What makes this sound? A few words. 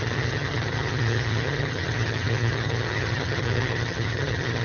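jet boat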